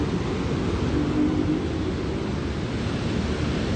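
Steady low rumble of road traffic mixed with wind buffeting the phone's microphone, with a faint passing engine tone for a moment about a second in.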